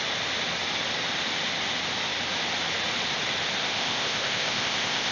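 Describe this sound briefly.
Steady rain: a loud, even hiss that doesn't let up.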